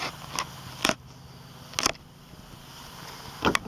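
A few sharp plastic-and-metal clicks, irregularly spaced with a double click near the end: the Pontiac Solstice's pop-up top latch pins on the rear deck being pushed down and snapping into their locked position.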